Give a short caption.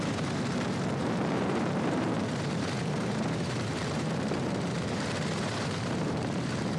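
Cabin noise of a Cessna 150 in cruise: the four-cylinder Continental O-200 engine and propeller droning steadily, with air rushing past the airframe.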